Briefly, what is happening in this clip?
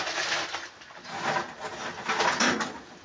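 Irregular clicks, knocks and rustling of small objects being handled and sorted by hand.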